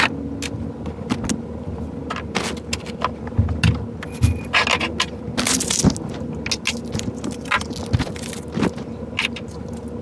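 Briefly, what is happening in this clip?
Small objects being handled on a nightstand while it is tidied: irregular clicks, taps and knocks of items picked up and set down, with rustling of paper receipts.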